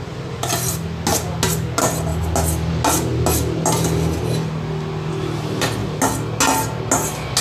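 A metal spoon scraping and clinking against a stainless steel mixing bowl as salad is scooped out onto a plate: a run of sharp scrapes and knocks, then a pause of about two seconds partway through, then another run.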